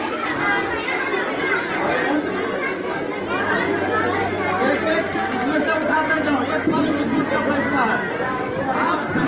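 Crowd chatter of children and men: many voices talking over one another in a steady hubbub.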